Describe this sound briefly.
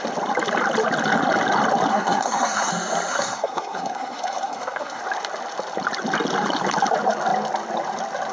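Scuba diver breathing through a regulator, recorded underwater.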